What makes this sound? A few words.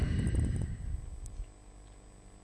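microphone noise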